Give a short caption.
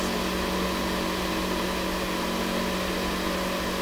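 A steady low hum of background room noise.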